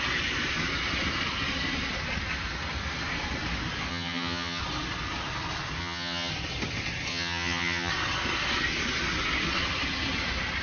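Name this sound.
model train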